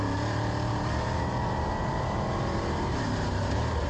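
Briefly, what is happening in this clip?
Dirt late model race car V8 engines running around a dirt oval during hot laps, the engine pitch rising and falling as the cars go around.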